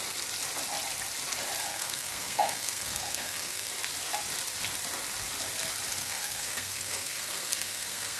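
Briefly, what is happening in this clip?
Chopped ginger, garlic, chillies and coconut pieces sizzling in hot coconut oil in a non-stick frying pan, with a wooden spoon scraping and tapping the pan as they are stirred.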